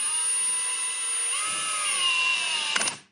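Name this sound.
power tool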